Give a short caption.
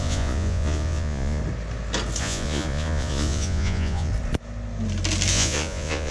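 Caterpillar excavator's diesel engine running steadily under load while its boom pushes into a tree, with branches cracking and snapping irregularly throughout.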